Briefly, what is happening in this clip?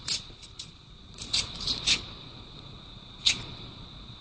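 Cupronickel 50p coins clinking against each other as they are shuffled by hand, one coin at a time.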